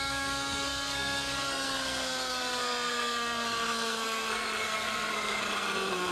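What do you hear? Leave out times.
Thunder Tiger Raptor 50 nitro RC helicopter running on the ground: the .50-size glow two-stroke engine and spinning rotor make a high, steady whine.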